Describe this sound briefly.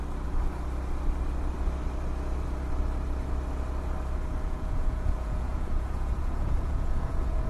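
Honda CBF125R's single-cylinder four-stroke engine running steadily while riding.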